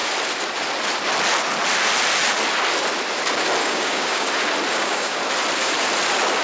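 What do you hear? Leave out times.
Steady rush of wind buffeting the microphone of a camera on a motorcycle moving at speed, with no distinct engine note standing out.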